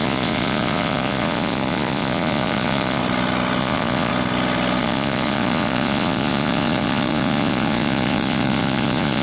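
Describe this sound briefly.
Tractor diesel engines pulling against each other in a tug-of-war.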